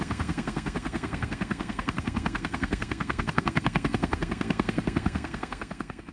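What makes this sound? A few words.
helicopter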